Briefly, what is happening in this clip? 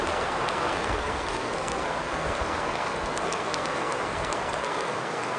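Snowstorm ambience: a steady hiss of wind and falling wet snow in the trees, with faint scattered ticks.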